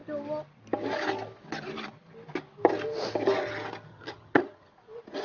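A utensil scraping and stirring vegetables frying in a disco, a steel plough-disc wok. It goes in repeated rasping strokes, with a few sharp clanks against the metal.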